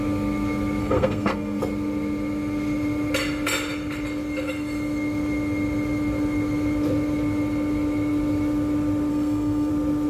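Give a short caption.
Electric bar-bending machine humming steadily, with a few sharp metal clanks as steel bars are handled against the die and table.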